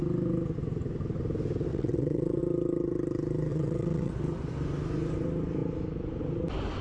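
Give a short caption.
Yamaha NMAX scooter's single-cylinder engine running steadily under way, heard from the rider's position with wind rushing on the microphone.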